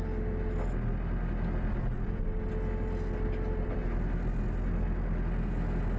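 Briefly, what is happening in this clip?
New Holland B95B backhoe loader's diesel engine running steadily.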